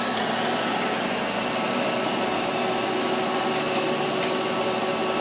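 iRobot Roomba robot vacuum running on carpet: a steady whirring hum with a few faint ticks.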